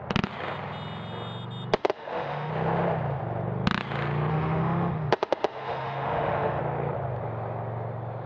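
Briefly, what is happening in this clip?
A 500-gram consumer firework cake firing its shots in quick succession.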